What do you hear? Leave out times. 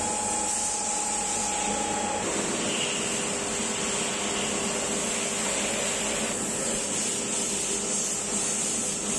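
Steady running noise of industrial machinery.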